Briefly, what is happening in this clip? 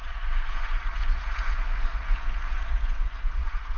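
Mountain bike descending a loose gravel trail: tyres rolling and the bike rattling, with heavy wind buffeting the helmet-mounted camera's microphone.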